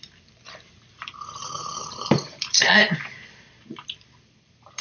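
Mouth noises of people eating spoonfuls of yogurt, in a few short, irregular bursts, the loudest about three seconds in.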